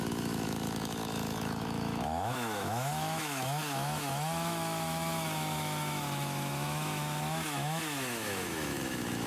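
CS5280 52 cc two-stroke chainsaw idling, then revved in a few quick blips, held at high revs for about three seconds, and let fall back to idle near the end.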